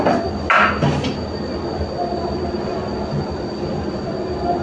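One sharp knock or clatter under a second in, then a steady low hum with a faint thin high whine.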